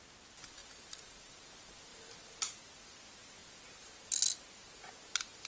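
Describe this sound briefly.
Plastic Lego bricks and plates clicking and clattering as a brick-built puzzle box is handled and pieces are slid out: a few sharp separate clicks.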